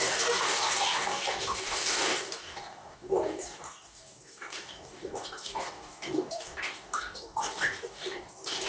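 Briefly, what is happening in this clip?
Water sloshing and splashing in a clogged toilet bowl as it is pumped by hand to clear the blockage. It comes in irregular strokes.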